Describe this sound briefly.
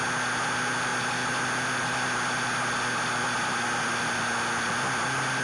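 Motorcycle engine running at a steady cruise under loud rushing wind and road noise.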